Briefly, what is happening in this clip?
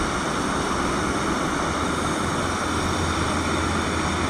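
Steady rushing background noise with a low hum underneath, even throughout, with no distinct calls or knocks.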